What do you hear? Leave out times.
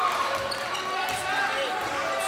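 Basketball dribbled on a hardwood gym floor during play, with crowd voices and shouts echoing in the hall.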